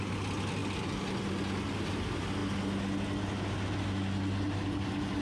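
Rice combine harvester running close by, its engine and threshing works making a steady low drone as the reel's tines pull in the standing rice.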